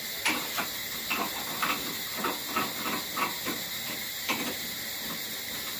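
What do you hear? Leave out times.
Hand work on a small metal pressure-washer nozzle fitting held in a bench vise.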